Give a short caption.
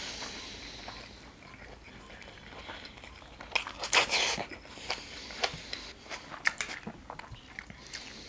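Close-up mukbang eating sounds: wet chewing and lip smacking of spicy chicken biryani eaten by hand, many short mouth clicks.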